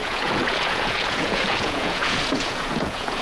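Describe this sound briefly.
Low hum and tape hiss.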